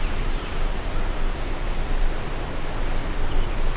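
Wind blowing on the microphone: an uneven rushing noise with a low rumble.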